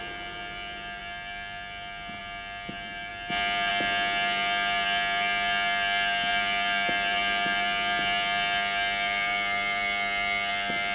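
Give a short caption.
Electric hair clippers buzzing steadily as they shave a man's head.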